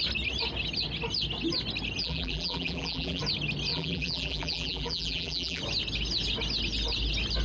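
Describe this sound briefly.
A brood of baby chicks peeping continuously, many high chirps overlapping at once.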